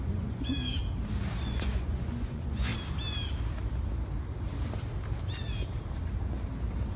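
Birds calling outdoors: short, harsh calls every two to three seconds, over a steady low rumble.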